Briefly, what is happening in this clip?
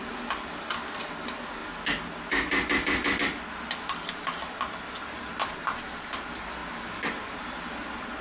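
A small spoon clicking and scraping against a tub of crème fraîche held over a steel pot, in scattered single taps.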